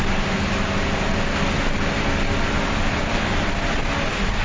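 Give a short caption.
Bus engine running steadily with road noise, heard from inside the moving bus.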